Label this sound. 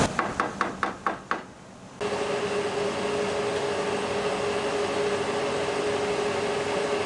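kitchen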